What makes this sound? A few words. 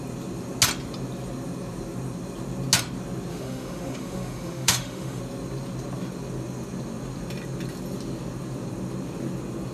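hammer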